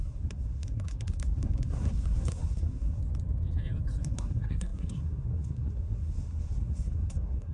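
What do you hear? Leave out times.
Road noise inside a moving car's cabin: a loud, steady low rumble of engine and tyres, with scattered sharp clicks and rattles.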